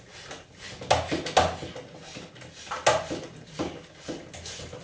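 Hand-operated floor pump worked in a series of uneven strokes, each a rush of air into a tubeless mountain-bike tyre. The valve core is out, so the air goes straight in, to seat the tyre's bead on the rim.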